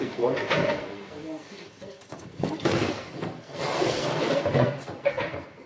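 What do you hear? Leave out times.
Workshop handling sounds: a hub-motor wheel being set into a plastic crate.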